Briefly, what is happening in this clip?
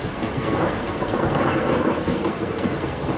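Irregular rustling and bumping of people moving about on a bed, with a few louder swells.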